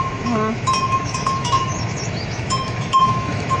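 Neck bell of a plough bullock clinking in short, uneven rings.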